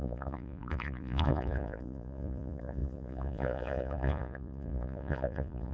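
Water rushing and gurgling against an underwater camera during a dive, with short sudden splashes and bubble bursts over a steady low hum.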